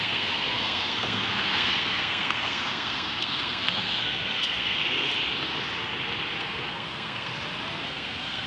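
Steady hiss and rumble of freeway traffic below, tyre noise from many cars. In the second half a faint engine tone glides in pitch over it.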